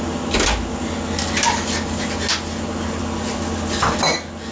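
A few light knocks and clicks, then a door opening about four seconds in, over a steady low hum.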